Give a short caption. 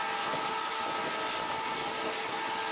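Express train running at speed, heard from an open coach door: wheel and wind rush with some clickety-clack of wheels on rail joints.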